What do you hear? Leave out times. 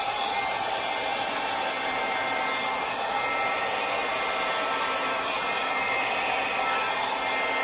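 Small handheld electric hair dryer running steadily, its air stream aimed down onto the canvas to push wet acrylic paint in a Dutch pour, with a faint steady motor whine over the rush of air.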